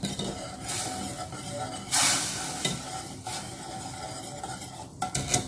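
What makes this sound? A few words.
whisk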